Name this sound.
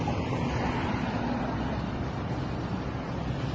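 wind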